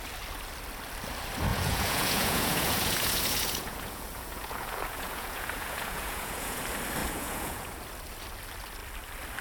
Kantrida, Rijeka, Snow near the sea
Sea splashing on the beach covered full of snow.